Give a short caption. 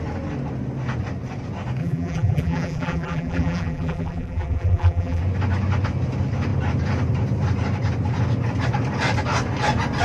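Intercity coach's diesel engine heard from the driver's cabin as the coach pulls away and gathers speed.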